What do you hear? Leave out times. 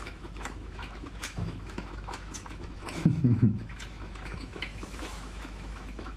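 Close-up eating sounds of cooked lobster and abalone: mouth and lip sounds with scattered sharp clicks of shell, skewer and utensils against a glass dish.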